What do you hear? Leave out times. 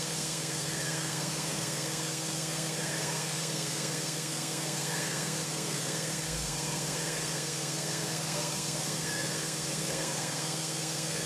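CNC milling machine running steadily as a small end mill cuts slots in a metal mould plate.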